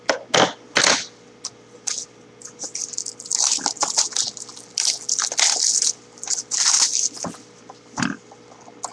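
A few sharp knocks from handling a cardboard trading-card hobby box, then the crackly crinkling of foil card packs being handled and pulled out of the box.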